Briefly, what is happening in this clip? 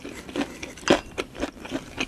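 Close-miked chewing of deep-fried shumai (pork dumplings), with crisp crunching bites.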